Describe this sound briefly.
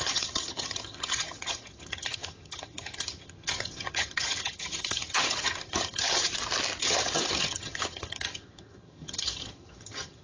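Foil wrapper of a Topps Gallery baseball card pack being crinkled and torn open by hand, irregular crackling with a few sharper rips.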